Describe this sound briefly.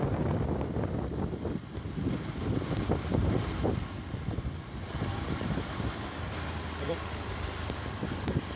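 Motorcycle engine running as the bike rides along, with wind buffeting the microphone.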